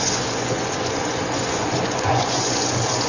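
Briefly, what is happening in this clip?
Butter and oil sizzling in a hot nonstick frying pan.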